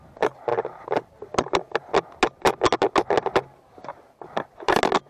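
A GoPro rattling in its loose base-plate mount: irregular sharp knocks and clicks, several a second and sometimes in quick clusters, as the camera shakes around.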